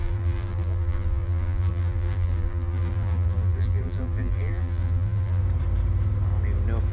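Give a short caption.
Side-by-side UTV running and driving, a steady low engine rumble throughout.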